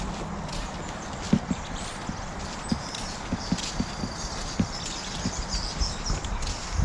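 Footsteps on wet estuary sand: soft, irregular steps about every half second to a second, over a steady background hiss.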